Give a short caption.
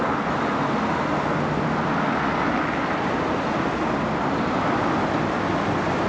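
Steady road traffic noise of a busy city street: cars driving past in a continuous, even wash of sound.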